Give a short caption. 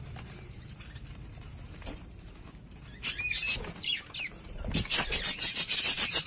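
Flock of budgerigars chattering.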